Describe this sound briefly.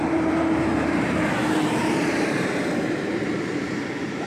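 Santiago Metro Line 1 rubber-tyred train running out of the tunnel and along the trench.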